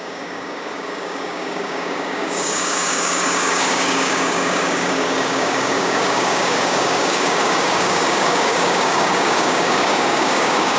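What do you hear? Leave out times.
Bombardier R62A subway train humming steadily while standing at a platform.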